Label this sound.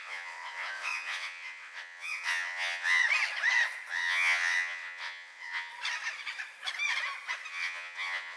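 bird flock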